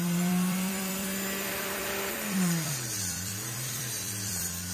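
Small bench grinder motor running with a steady hum as it finishes spinning up. About two seconds in the pitch drops and wavers as the knife blade is pressed against its fabric buffing wheel, loading the motor.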